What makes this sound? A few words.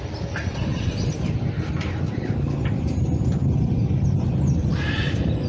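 macaw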